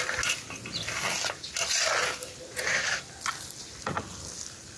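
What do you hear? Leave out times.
Kitchen knife cutting fresh leafy herbs, with crisp cuts and rustling of stems and leaves.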